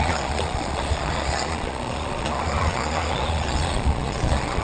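Wind buffeting the microphone, a low uneven rumble, over faint outdoor background noise.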